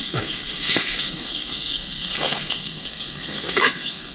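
Steady high-pitched trilling of an evening insect chorus, with a few short knocks and clinks of metal cookware being handled at the fire; the loudest knock comes near the end.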